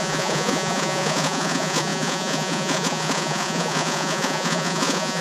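Steady rush of flowing stream water running over rocks, an even hiss with no breaks.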